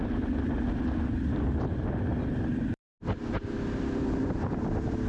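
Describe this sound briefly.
Bass boat's outboard motor running steadily under way, with wind buffeting the microphone and water rushing past the hull.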